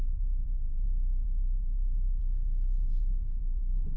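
2014 box truck's engine and road rumble, a steady low drone, with a brief hiss about two and a half seconds in.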